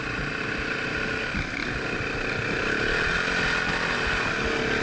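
Dirt bike engines running at a steady pace.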